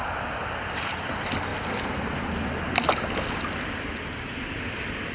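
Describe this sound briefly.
Hooked pike splashing and sloshing at the surface close to the bank, with a few short sharp splashes over a steady background rush.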